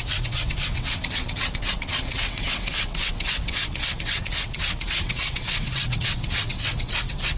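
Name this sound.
spray bottle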